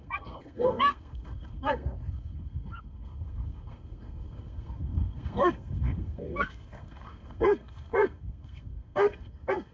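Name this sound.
dog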